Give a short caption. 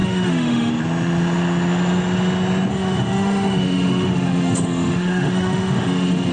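A vehicle engine running under way, with a steady, even note that dips in pitch and climbs back several times as the engine eases off and picks up again.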